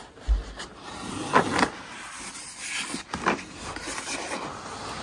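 Hard plastic tool carrying case handled and shifted on a fabric-covered surface: plastic rubbing and scraping against the cloth, with a dull thump about half a second in as it is set down.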